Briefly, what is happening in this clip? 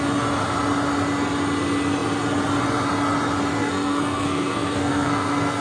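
2004 Hoover Conquest C1800 upright vacuum cleaner running steadily while pushed back and forth over carpet: a constant motor hum under a rush of air that swells and eases with each push-and-pull stroke.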